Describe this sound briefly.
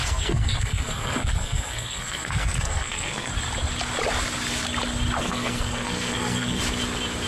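Handling noise: irregular rustles and low thumps as a person moves through grass and works a fishing line, over a steady high-pitched whine.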